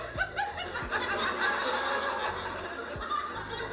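Laughter: a man chuckling and snickering, along with a stand-up comedy audience laughing.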